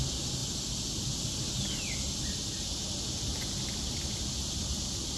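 Steady high insect chorus over a low background hum, with one short falling whistle-like note about one and a half seconds in.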